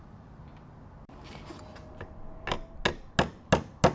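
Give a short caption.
A hand tool working on the parts of a pneumatic wiper motor.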